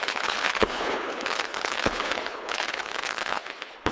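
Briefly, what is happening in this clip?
A 13-shot, 25 mm consumer firework cake firing.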